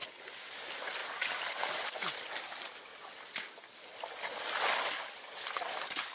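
Water splashing and dripping from a wire-mesh fish trap full of fish as it is hauled out onto wet grass, with the wire cage giving sharp clicks and rattles, one louder click a little past halfway.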